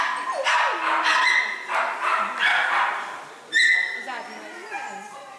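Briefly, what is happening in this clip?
A dog barking repeatedly and excitedly as it runs an agility jumping course, with several sharp barks through the run.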